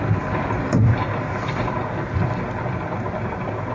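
Steady low hum heard from inside a car cabin, with one sharp thump about a second in.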